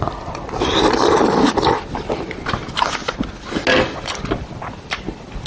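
Close-miked eating: a loud, noisy slurp of soup from a bowl about half a second in, then chewing and a scatter of sharp clicks of a metal spoon against the bowl and pot.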